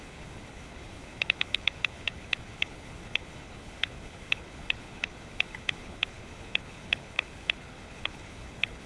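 A series of sharp clicks recorded underwater. They start about one and a half seconds in at roughly eight a second, then slow to irregular clicks, two or three a second, over a faint hiss.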